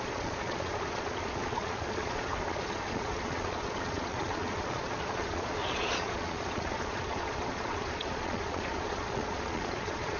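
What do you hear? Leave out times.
Steady rush of flowing water, with a continuous high insect drone over it and a few faint clicks.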